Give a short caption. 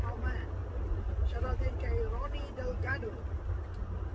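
Steady low rumble of a truck's engine heard inside the cab, under a man's voice.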